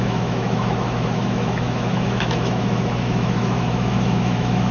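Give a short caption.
Steady electric hum of aquarium pumps with an even hiss of moving water and air bubbles.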